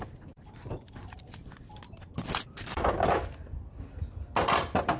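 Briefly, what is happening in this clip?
Scattered clicks, knocks and rattles of metal and plastic parts being handled and pulled apart by hand on concrete as a scrapped LG dehumidifier is dismantled.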